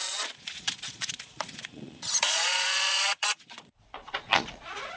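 Cordless drill driving screws into a wooden floor deck in two short runs, each rising in pitch as the motor spins up. The first ends about half a second in and the second runs for about a second from two and a half seconds in. A few light clicks follow, then a sharp knock near the end.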